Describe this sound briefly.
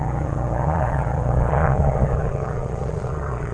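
A motor engine drones steadily with a low hum.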